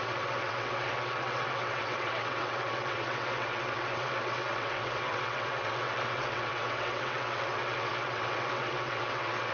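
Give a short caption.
Metal lathe running steadily while a bearing block is lapped onto the spinning shaft: a constant drone of motor and gearing with a low steady hum.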